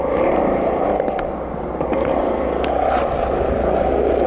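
Skateboard wheels rolling over skatepark concrete: a steady rumble with a few faint clicks.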